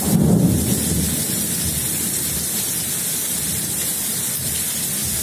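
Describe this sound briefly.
Heavy rain hissing steadily in a downpour.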